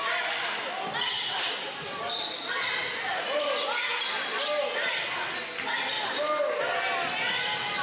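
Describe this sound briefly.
A basketball bouncing on a hardwood gym floor with repeated sharp impacts during play. Indistinct voices of players and spectators shout and call out in the large gym.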